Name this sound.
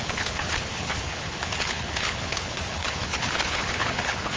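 crackling noise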